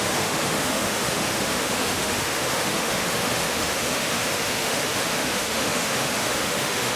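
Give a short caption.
Waterfall and fast, shallow river current rushing steadily, a strong current over shallow water.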